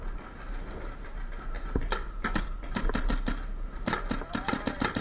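Paintball marker firing in rapid strings of sharp pops: a few shots about two seconds in, a quick string of about five around three seconds, then a longer rapid string of about eight shots from about four seconds in.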